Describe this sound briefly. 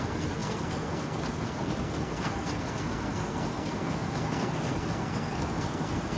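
Combine harvester running steadily: a constant engine drone with machinery noise that neither rises nor falls.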